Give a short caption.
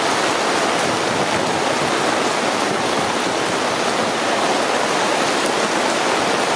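Steady rain falling in leafy trees: an even hiss with no distinct drips.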